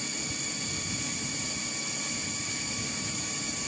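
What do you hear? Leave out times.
CRS-V sonic drilling rig running, its sonic head vibrating and turning steel casing down into the ground: a steady machine drone made of many steady tones.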